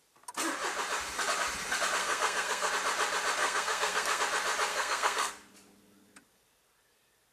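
Ferrari F430's V8 cranking on the starter for about five seconds with an even pulsing beat, never catching, then cutting off, followed by a single click about a second later: a failed start on an engine with damage.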